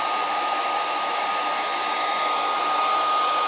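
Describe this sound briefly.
Handheld hair dryer running steadily: an even rush of blown air with a steady high whine from its motor. The sound swells and dips slightly as the dryer is swept back and forth over the leather.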